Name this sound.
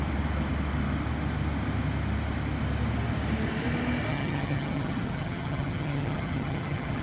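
vehicle engine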